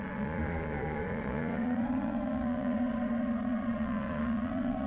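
FPV freestyle quadcopter's brushless motors and propellers whining loudly, heard from the onboard camera. The pitch holds fairly steady, lifting slightly a couple of times as the throttle changes.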